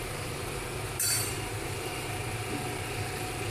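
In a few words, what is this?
cookware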